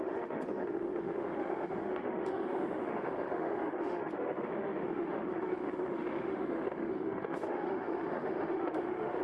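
Steady rush of wind buffeting the microphone of a camera riding on a mountain bike down a dirt trail, with a few faint clicks from the bike.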